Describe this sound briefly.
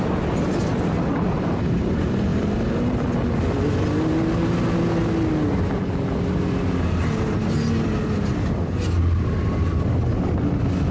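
Sand rail engine running hard while driving over sand dunes, its pitch rising and falling with the throttle over a steady rush of noise.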